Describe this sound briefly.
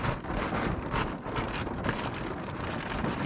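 Rain falling on a car roof, heard from inside the car, with scattered rustling of a stuff sack being handled.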